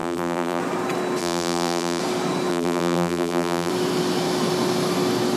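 Steady electric hum of trains at a station, one even tone under a general rumble, with a hiss that comes in about a second in and holds.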